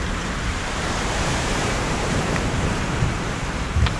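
Sea waves washing onto a shore: a steady surf sound with no breaks.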